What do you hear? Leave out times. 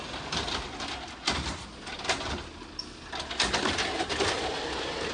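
Garbage truck's automated side-loader arm dumping a trash cart.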